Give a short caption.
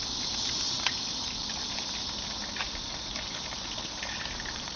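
Hot oil sizzling around a whole floured chicken deep-frying in a cast-iron pot-lid griddle over a wood fire, a steady hiss with scattered sharp pops.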